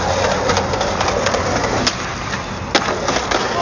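Skateboard wheels rolling on pavement, broken by several sharp clacks of the board striking the ground, the loudest about three seconds in.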